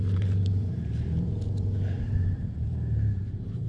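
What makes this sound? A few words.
engine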